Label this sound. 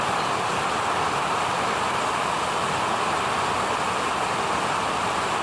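noise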